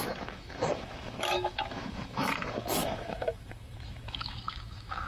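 About five sharp knocks and clinks with rustling in between, from handling a metal camping pot and tea things while brewing tea, then softer scraping near the end.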